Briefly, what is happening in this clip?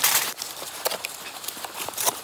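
A paper sack being emptied into a small sheet-metal grill.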